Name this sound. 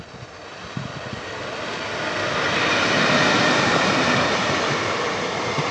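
passenger train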